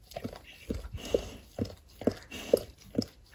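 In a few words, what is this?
dog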